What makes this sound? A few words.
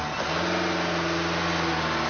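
car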